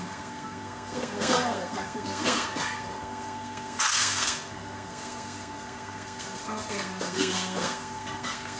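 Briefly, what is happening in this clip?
Indistinct voices talking behind a steady electrical hum.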